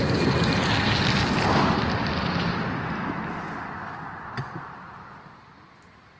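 Electric ride-on toy car driving past close by on concrete and then away, its motor and tyre noise fading steadily as it goes. A single sharp click about four and a half seconds in.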